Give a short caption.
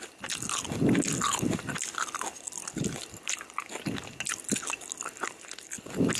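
Close-mouthed eating sounds of stir-fried yellow noodles in sauce: slurping noodles in, chewing and wet mouth clicks.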